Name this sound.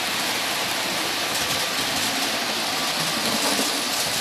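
model train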